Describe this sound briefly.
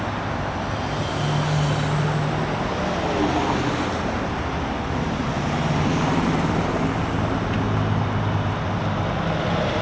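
Steady highway traffic: cars and trucks passing close by at speed, tyre and engine noise swelling and fading as each one goes by, over a low engine hum.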